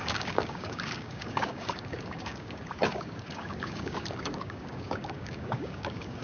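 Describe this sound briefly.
Wind-driven lake waves lapping and slapping against a boat's hull, with irregular small splashes at the side of the boat and wind buffeting the microphone.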